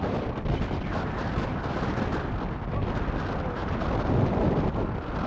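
Loud wind noise buffeting a helmet camera's microphone as a bicycle rides fast over rough grass, with constant small knocks and rattles from the ride.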